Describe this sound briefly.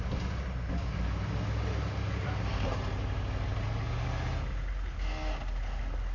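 Hummer H1's engine working under load as it crawls up a steep rock ledge.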